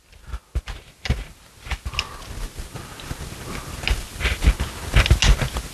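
Irregular plastic-and-metal clicks and knocks from a hand-held nylon fuel line tool as its T-handle screw is turned to press the fuel line onto a quick-connect fitting's nipple. Sparse at first, busier from about four seconds in, with a few heavier knocks near the end.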